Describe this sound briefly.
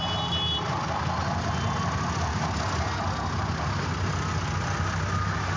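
Diesel tractor engine running steadily at close range.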